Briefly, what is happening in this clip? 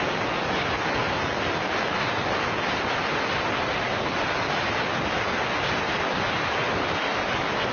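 CNC plasma cutter torch cutting sheet metal: a loud, steady hiss of the plasma arc.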